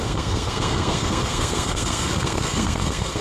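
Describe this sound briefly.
Water poured onto the hot embers and ash of a campfire, hissing and sizzling with a few sharp pops as steam rises, putting the fire out.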